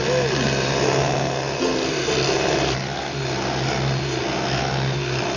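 Electric hand mixer running steadily with a low hum, its two beaters churning egg yolks in a stainless steel bowl.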